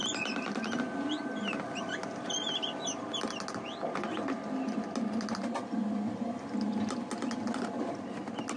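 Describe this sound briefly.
A knife cutting through the crisp baked cheese crust of a pan pizza: irregular crunching, scraping and small clicks as the blade goes through and taps the metal tray, over a faint steady hum.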